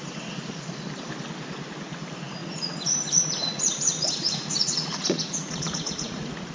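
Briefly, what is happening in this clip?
Steady low wash of river water against a kayak hull, with a few light splashes.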